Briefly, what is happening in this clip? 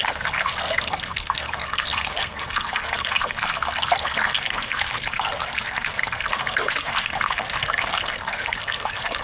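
Small mountain stream pouring in a short cascade over rocks into a shallow pool: steady trickling and splashing water, with many small irregular splashes on top.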